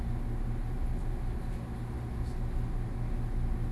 In the compartment, Train crossing, Sony PCM D50+ Soundman OKM II